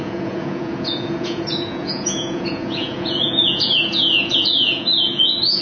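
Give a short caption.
Caged white-eye (pleci) singing long runs of rapid, high twittering chirps and trills.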